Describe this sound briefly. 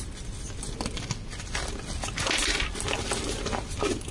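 Bare hands crushing and crumbling chunks of dyed chalk into powder: irregular crunches and crackles, with soft gritty rustling between them.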